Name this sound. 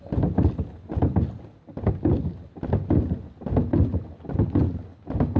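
kettlebell punches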